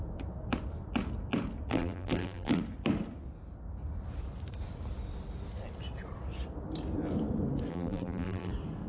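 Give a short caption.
A hammer driving a nail into wood.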